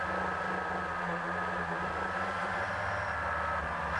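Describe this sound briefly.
Blade 350 QX quadcopter's four brushless motors and propellers whining in flight, heard from the onboard camera.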